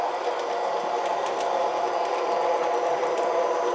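MTH Proto-Sound 3 O-gauge PCC streetcar models running on three-rail track: a steady whirring hum from the motors and wheels, with a few light clicks.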